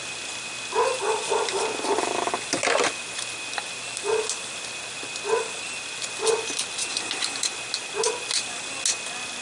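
Small screw being turned into a pre-threaded hole in a plastic model part with a precision screwdriver: short rasping creaks about once a second as the screw turns, with sharp clicks of the driver tip on the screw head, the loudest about two and a half seconds in and several more near the end.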